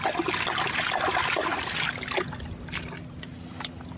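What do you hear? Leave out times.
Hands sloshing and squelching in a muddy, water-filled hole.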